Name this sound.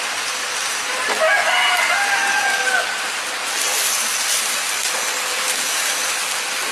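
rooster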